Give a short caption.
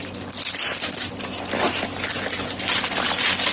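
Plastic wrapping crinkling and rustling in irregular bursts as a wrapped bag is handled and unwrapped.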